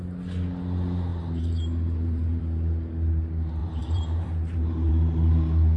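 Low engine drone of a passing motor vehicle, growing steadily louder and loudest near the end.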